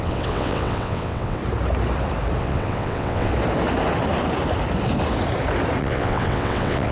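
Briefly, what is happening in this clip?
Small sea waves breaking and washing up on a pebble beach.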